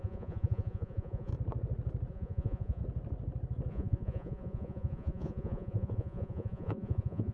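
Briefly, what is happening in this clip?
Motorcycle engine running steadily while riding, with a fast, even pulsing, and a few scattered sharp clicks and knocks over it.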